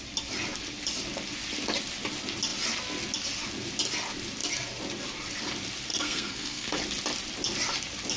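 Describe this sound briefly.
New potato chunks and sliced onion sizzling in hot oil in a karahi, with a spatula scraping and clicking against the pan as they are stirred and turned. It is a steady frying hiss, broken by frequent short knocks of the spatula.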